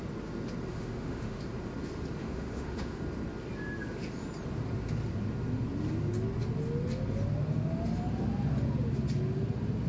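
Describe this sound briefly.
Steady low drone inside a Volgabus 4298.G4 city bus on the move.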